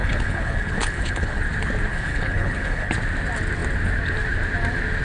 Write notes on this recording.
Walking along the lake, The park at night, Traffic Sound, People walking and running, Frogs sound, Binaural recordings